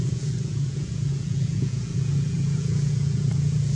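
A steady low engine hum at an even level.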